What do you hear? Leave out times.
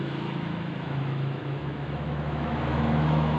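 A motor vehicle passing by.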